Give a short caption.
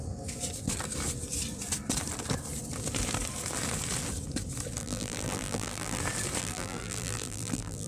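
Hands crushing and crumbling dry, powdery dirt and lumps of dried dirt, with fine soil pouring back onto the heap: a dense, irregular crackling and crunching with many small sharp crackles.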